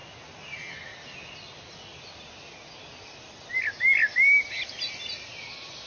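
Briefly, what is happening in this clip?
Forest ambience with several birds calling.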